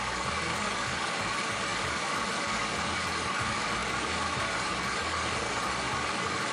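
Cuisinart food processor running steadily while it purées a tomato salsa: an even motor whine over a churning noise. It is switched off and stops abruptly near the end.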